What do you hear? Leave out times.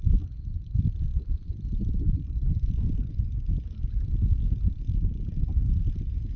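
Uneven low rumble of wind buffeting the microphone on an open boat, with the faint mechanical whirr and ticking of a spinning reel being handled.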